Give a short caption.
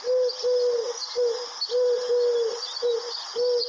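A dove cooing.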